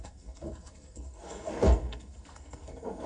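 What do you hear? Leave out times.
Irregular knocks, clinks and rummaging as cookware, utensils and cabinet contents are handled in a small camper kitchen.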